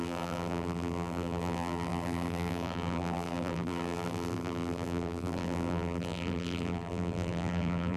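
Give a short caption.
Several sidecar motocross outfits racing, their motorcycle engines revving up and down and overlapping one another.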